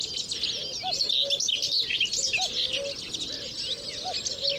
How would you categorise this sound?
Soundscapes > Nature